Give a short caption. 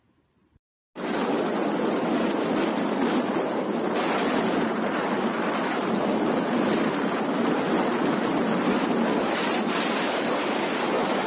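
Floodwater rushing through the open sluice gates of a dam or barrage.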